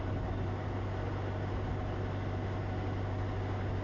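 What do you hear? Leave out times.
Sawmill machinery engine running steadily at a constant speed, a low hum under an even mechanical drone, with no cutting heard.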